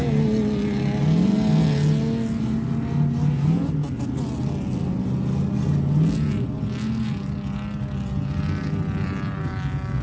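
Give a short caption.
Car engines revving, their pitch climbing and falling again several times over a steady running hum.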